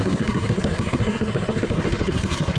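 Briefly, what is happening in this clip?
Drag minibike's Predator 212cc single-cylinder engine running steadily.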